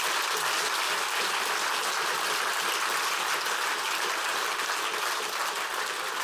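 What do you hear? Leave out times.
Audience applauding.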